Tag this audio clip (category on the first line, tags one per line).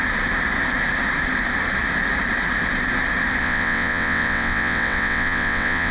Soundscapes > Nature
artistic-intervention
soundscape